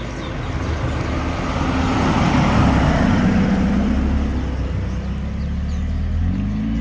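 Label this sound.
car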